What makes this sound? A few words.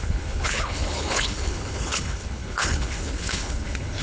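footsteps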